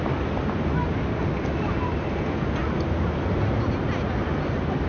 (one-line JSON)
{"title": "華江碼頭, Banqiao Dist., New Taipei City - In Riverside Park", "date": "2012-01-19 14:28:00", "description": "In Riverside Park, Child and mother, Traffic Sound, Firecrackers\nZoom H4n+Rode NT4", "latitude": "25.03", "longitude": "121.48", "altitude": "2", "timezone": "Asia/Taipei"}